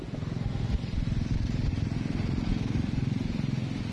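Small vehicle's engine running, heard from inside the cab, with a fast, even low pulsing.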